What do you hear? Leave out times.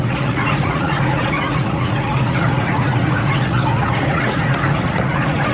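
Café background noise: a steady din of indistinct voices and clatter under a low hum.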